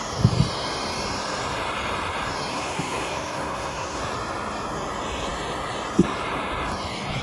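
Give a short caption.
Handheld butane torch lighter burning with a steady hiss as its flame melts a tangle of 3D-printer filament strings, with a few faint clicks along the way.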